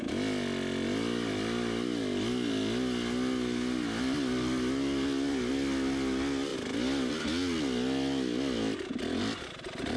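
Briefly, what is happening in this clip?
KTM 300 XC two-stroke dirt bike engine revving hard in first gear on a steep, loose climb.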